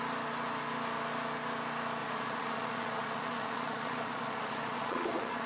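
Portable generator's engine running at a steady speed: a constant drone with several fixed tones.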